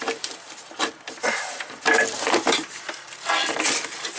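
Irregular light metallic clinks and rustling as parts and hoses are handled in a car's engine bay, with a louder clatter about two seconds in.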